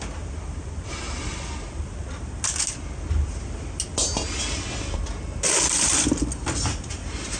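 A few short metallic clinks on a wire rack in a frying pan, then a louder, longer clatter about six seconds in as a stainless steel dome lid is set down onto the pan.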